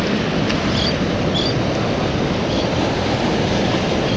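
Strong wind rumbling on the microphone, with surf washing against the jetty's rock revetment.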